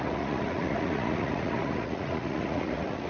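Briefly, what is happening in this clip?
Steady rumble inside the cab of a WAG-C3 locomotive converted from diesel to electric traction as it runs, with a faint steady hum above it.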